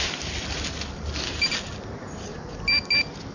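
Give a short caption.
Minelab Pro-Find 35 pinpointer beeping as it is swept over a small buried metal target: two single high beeps.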